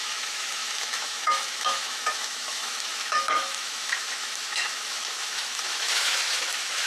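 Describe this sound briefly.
Green beans and onions sizzling in butter in a saucepan, a steady hiss.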